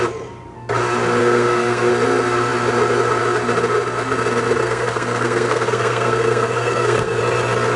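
KitchenAid Heavy Duty stand mixer starting up about half a second in, then running steadily as its beater works gingerbread dough in the steel bowl.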